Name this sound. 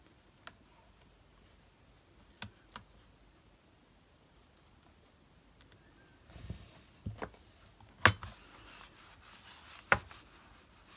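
plastic sheet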